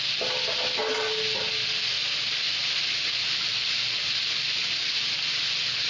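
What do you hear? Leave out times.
Battered chicken breast tenderloins frying in a skillet of hot oil, with a steady sizzle.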